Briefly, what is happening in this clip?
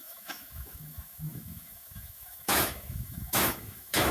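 German-built industrial steam locomotive working.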